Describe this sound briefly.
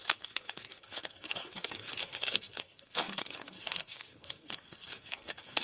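Paper envelopes being opened and paper banknotes rustling and crinkling as they are pulled out and handled, in irregular bursts, with now and then a short tearing sound.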